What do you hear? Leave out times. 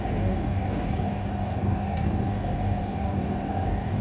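Steady machine hum holding a constant high tone over a lower drone.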